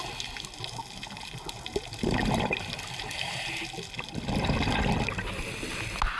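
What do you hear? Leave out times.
Scuba regulator exhaust heard underwater.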